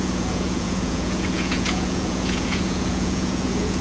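Steady low electrical hum of room noise, with a few faint light clicks and crinkles from a carded plastic lure package being handled, near the middle.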